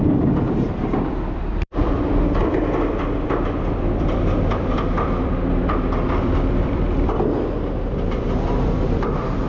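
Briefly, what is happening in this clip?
Diesel engine of a slide-bed tow truck running steadily under load, driving the hydraulic winch that drags a derelict Ford tractor up the tilted deck.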